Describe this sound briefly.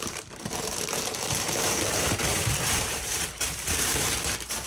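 Clear plastic packaging and white tissue paper crinkling and rustling as a leather planner binder is unwrapped by hand. The rustling comes in irregular surges.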